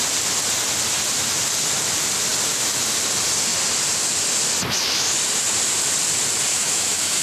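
Steady hiss of heavy rainfall, dipping for a moment about halfway through.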